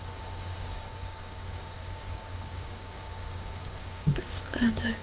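Steady low electrical hum with a faint thin tone above it, with faint whispered or muttered words about four seconds in.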